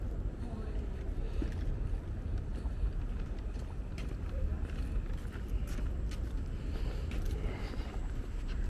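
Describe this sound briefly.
Outdoor city street ambience at walking pace: a steady low rumble of traffic.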